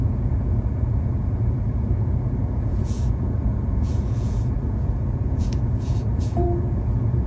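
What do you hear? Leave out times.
Steady low hum inside a stationary car's cabin.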